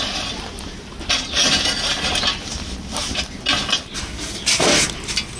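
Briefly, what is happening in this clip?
Burning wood and embers in a brick wood-fired oven crackling faintly, with irregular clicks and a few scraping rustles as the coals are raked with a long wooden stick.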